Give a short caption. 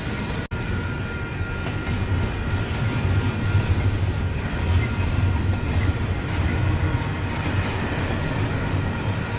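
Double-stack container well cars of a freight train rolling past at speed: a steady low rumble of steel wheels on the rails with clatter over the joints and a thin high whine above it.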